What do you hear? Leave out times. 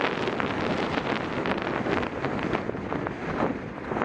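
Wind rushing over a helmet-mounted camera's microphone as a horse gallops across grass, with frequent irregular thuds and knocks from the ride.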